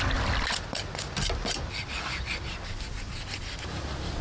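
Water sloshing in a basin as a cow head is scrubbed by hand, cutting off suddenly under a second in; then a knife sawing through raw beef, with a quick run of clicks and scrapes followed by quieter rubbing.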